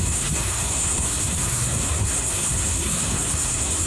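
Steady, high-pitched insect chorus with a fine, rapid pulse, with a faint low rumble underneath.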